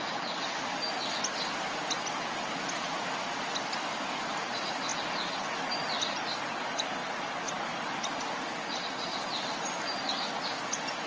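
Lovebird chick giving short, high begging cheeps in little clusters as it is spoon-fed, over a steady background hiss.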